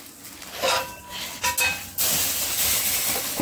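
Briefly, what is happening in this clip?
Dishes and utensils clinking and knocking against each other as they are handled in a plastic bag, some clinks ringing briefly, with rustling of the plastic in between.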